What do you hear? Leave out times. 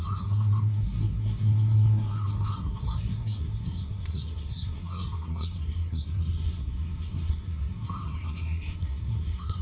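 Zebra doves cooing.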